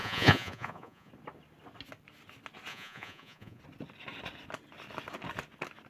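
Sheets of scrapbook paper being handled: a loud paper rustle about half a second in, then lighter rustling and small clicks as the sheets are shifted and turned over.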